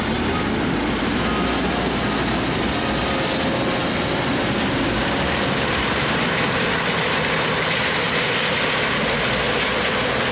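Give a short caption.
Heavy diesel trucks running and moving, including a Volvo A30E articulated dump truck and a Scania tipper truck, with a steady engine drone.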